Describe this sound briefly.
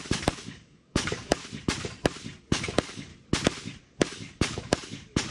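Rapid semi-automatic gunfire from a carbine fired prone.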